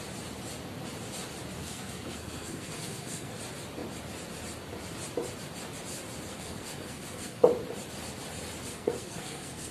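Whiteboard marker writing across a whiteboard, a faint scratchy rubbing as a line of words is written, with a few light clicks of the marker tip on the board, the sharpest about three-quarters of the way through.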